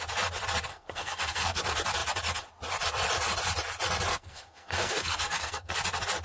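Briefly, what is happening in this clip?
A dark pencil scratching across sketchbook paper in rapid back-and-forth shading strokes.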